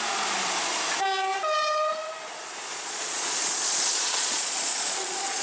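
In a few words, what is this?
train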